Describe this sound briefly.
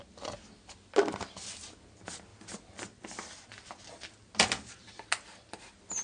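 Irregular taps, knocks and scrapes as paint jars and brushes are picked up, set down and worked on a cluttered painting table, with a few sharper knocks standing out.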